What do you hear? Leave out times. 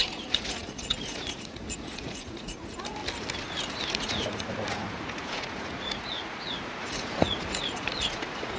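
Light clicking, tapping and rustling of thin split-bamboo strips being handled and stripped by hand for basket weaving.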